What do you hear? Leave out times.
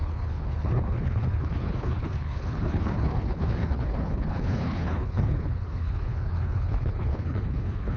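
Go-kart engine running at speed on track, mixed with a steady rush of wind over the kart.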